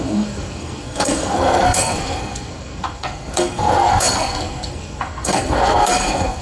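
Recoil pull-starter of a Pretul gasoline portable generator yanked three times, about two seconds apart. Each pull is a quick rattling whir as the engine turns over without catching. It won't start because the fuel tap was left closed, so no fuel was getting through.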